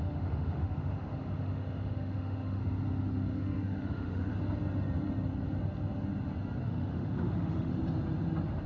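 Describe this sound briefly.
Volvo EC240 crawler excavator's diesel engine running steadily under hydraulic load as the upper structure swings and the boom lifts.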